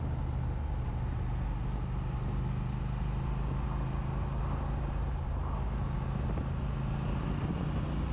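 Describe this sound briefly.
Triumph motorcycle engine running at road speed, heard from the rider's chest-mounted microphone with wind rushing over it throughout.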